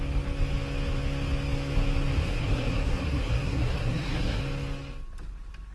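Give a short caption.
Small boat's outboard motor running at a steady pitch.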